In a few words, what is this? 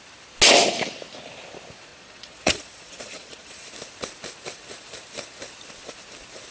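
shotgun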